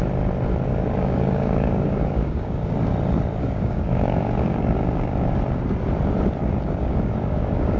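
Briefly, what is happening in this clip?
Harley-Davidson V-twin motorcycle engine running at road speed, heard from the rider's seat with a rush of wind on the microphone. The engine note rises and dips several times as the throttle changes.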